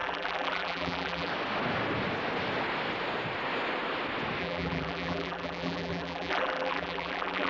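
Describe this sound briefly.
Sea surf on a beach with wind buffeting the microphone: a steady rush of noise with uneven low gusts.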